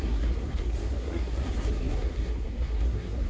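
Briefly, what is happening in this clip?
Ride in a moving passenger train: a steady low rumble from the running gear.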